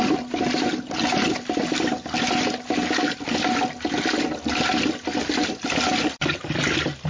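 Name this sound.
yogurt churn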